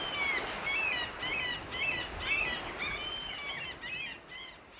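Birds chirping in quick, repeated calls that rise and fall in pitch, over a steady wash of surf. Both fade away near the end.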